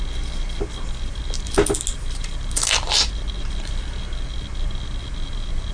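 A utensil scooping soft cream cheese (requeijão): two brief scraping, squishing sounds about one and a half and two and a half seconds in, over a faint steady low hum.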